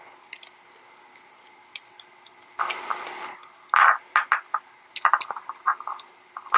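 Small plastic clicks and rubbing as fingers work a micro quadcopter's 4-in-1 ESC board loose from its plastic stack cage. A short rustle comes about two and a half seconds in, then a scatter of sharp clicks, the loudest about three and a half seconds in.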